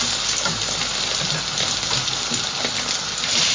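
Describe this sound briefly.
Shrimp and butternut squash fritters (okoy) sizzling in hot oil in a nonstick frying pan, with a steady hiss, while a spatula scrapes and clicks against the pan to turn them over.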